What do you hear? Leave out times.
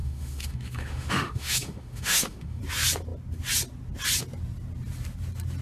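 Handling noise from a phone being reassembled.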